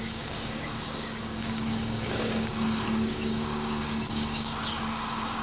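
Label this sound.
garden hose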